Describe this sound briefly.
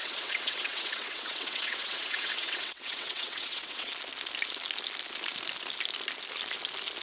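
Eggplant slices frying in hot oil in a wide black metal pan: a steady sizzle and crackle.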